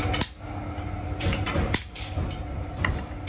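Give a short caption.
Hammer blows driving a wooden handle into a steel hammer head on an anvil, seating the head: a series of sharp knocks at irregular intervals. A steady hum runs underneath.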